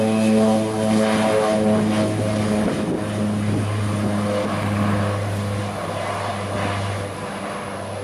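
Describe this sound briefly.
Beechcraft C99 twin-turboprop at takeoff power on its takeoff roll and lift-off.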